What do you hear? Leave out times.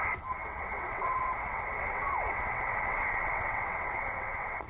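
Receiver audio from a CB radio converted to the 80-meter ham band, tuned around 3.98 MHz.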